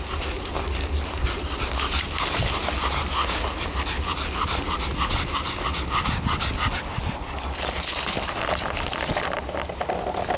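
A Cavalier King Charles Spaniel panting as it walks through tall grass, with grass blades rustling and brushing against the microphone. A steady low rumble of wind on the microphone runs underneath.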